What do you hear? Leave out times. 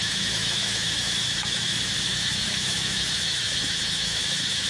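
Steady high, even insect drone over the forest floor.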